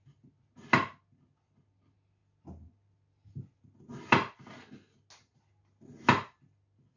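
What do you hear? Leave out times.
Kitchen knife and potatoes knocking against a wooden chopping board while potatoes are peeled and cut.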